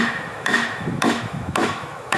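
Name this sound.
hand tool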